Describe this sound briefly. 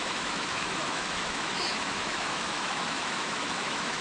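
Stream water rushing steadily over stones, a shallow creek at a crossing point.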